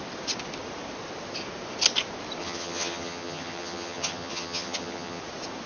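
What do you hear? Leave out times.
Small scissors snipping narrow paper strips: a scattered series of faint, sharp snips, with quiet paper handling between them.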